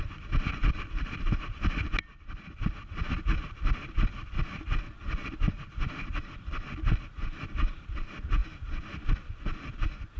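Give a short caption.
Wind buffeting the microphone, an irregular low rumble of gusts over a steady hiss.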